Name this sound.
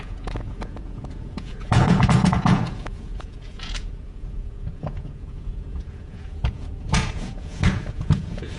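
power drill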